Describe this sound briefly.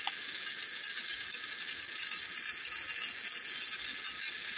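A few clicks and knocks.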